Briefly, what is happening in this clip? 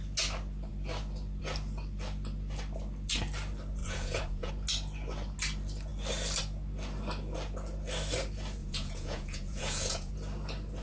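A person chewing and crunching mouthfuls of papaya salad and raw vegetables: irregular crisp bites and wet mouth sounds.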